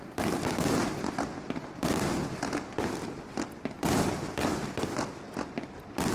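Fireworks show: aerial firework shells bursting in a rapid series of loud bangs, about a dozen, some close together, each trailing off in an echo.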